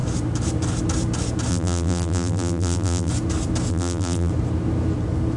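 Stipple brush dabbing dye ink onto thin rice paper: a quick, even run of soft taps, about five a second, that stops a little over three and a half seconds in. Faint.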